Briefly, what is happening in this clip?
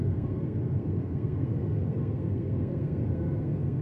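Jet airliner's turbofan engines running steadily in the climb after takeoff, heard inside the cabin by the window: a deep, even rumble of engine and airflow with a few faint steady whining tones above it.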